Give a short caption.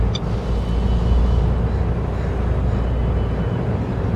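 Road traffic noise.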